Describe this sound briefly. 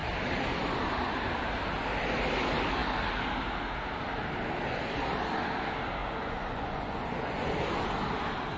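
City road traffic: a steady wash of road noise, with several cars passing one after another, each swelling and fading.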